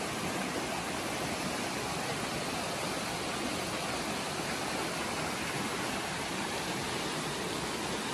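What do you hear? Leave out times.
Shallow rocky stream rushing steadily over stones, an even wash of running water.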